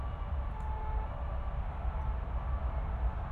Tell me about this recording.
There are sounds of Toulouse's beltway, sirens, and train. It was taken during the preparation of the exhibition of #Creve Hivernale#, december 2016.